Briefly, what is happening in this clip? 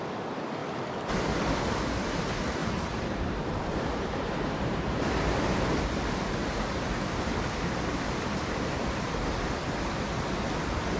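Creek water running over a rocky streambed, a steady rush.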